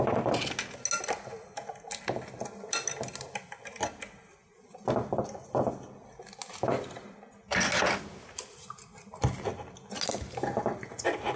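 Small clicks, taps and rustles of hands working nylon zip ties through a 3D-printed antenna tube mount on a carbon-fibre quadcopter frame, with a louder rasp about two thirds of the way through as a tie is pulled.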